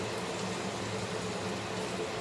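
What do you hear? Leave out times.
Steady hum of a kitchen range-hood fan, with chicken pieces sizzling in a frying pan as a wooden spatula stirs them.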